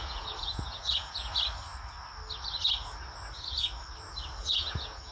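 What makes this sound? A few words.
animal call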